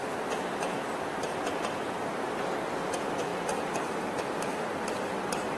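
Chalk tapping on a greenboard as numbers and percent signs are written: faint, irregular clicks over a low hiss.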